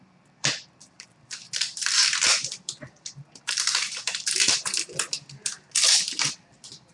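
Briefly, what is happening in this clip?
Foil wrapper of a hockey card pack torn open and crinkled by hand.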